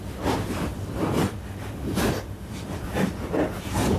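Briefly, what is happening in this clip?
Cardboard box being opened: packing tape slit with scissors and the flaps pulled open, a string of short scraping and rustling strokes at an uneven pace.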